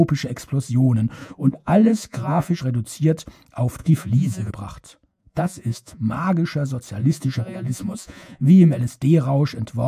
boizenburg (elbe) - rudolf-tarnow-schule
Produktion: Deutschlandradio Kultur/Norddeutscher Rundfunk 2009
Boizenburg, Germany